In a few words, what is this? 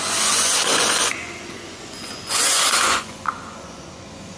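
cordless drill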